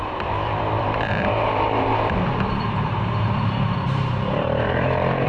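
Motorcycle engine running under load as the bike accelerates, its pitch climbing about half a second in and again near the end.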